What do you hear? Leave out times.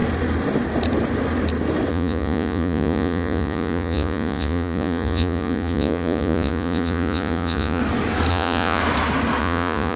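Steady wind and road rumble from a moving road bicycle, with several oncoming cars passing in the other lane. Each pass swells up and fades.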